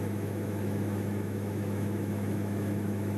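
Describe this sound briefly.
Aircraft engines droning steadily in level flight, heard inside the cabin as a loud, even low hum with a steady tone above it.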